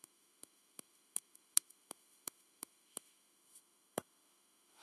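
Sharp, short clicks, about two or three a second, thinning out after about three seconds, then a brief rustle near the end.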